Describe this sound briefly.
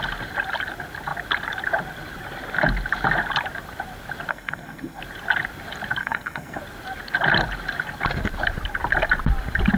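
Sea water lapping and slapping against a plastic sit-on-top kayak hull, heard close up through the boat, with irregular splashes and a few sharper knocks.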